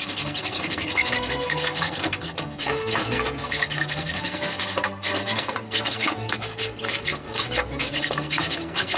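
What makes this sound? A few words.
hacksaw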